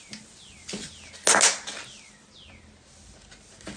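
Soft clay slime squished and stretched by hand, giving scattered wet clicks and pops, with one loud pop about one and a half seconds in.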